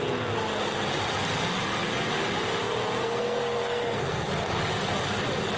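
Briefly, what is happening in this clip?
Several demolition derby cars' engines revving together over a dense, steady din, their pitch rising and falling as they drive and push.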